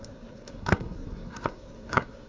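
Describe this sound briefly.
A metal spoon stirring and scraping in a metal pot, knocking against it again and again, while food sizzles as it fries.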